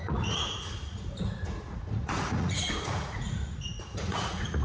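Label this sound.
badminton rally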